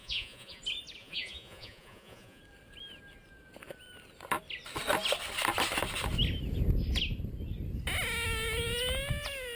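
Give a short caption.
Small birds chirping in short repeated calls.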